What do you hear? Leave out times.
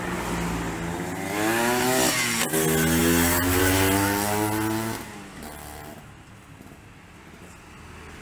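Yamaha V80 two-stroke moped with a racing exhaust riding past.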